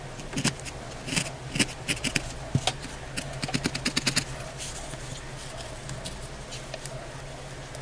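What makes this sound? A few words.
felting needle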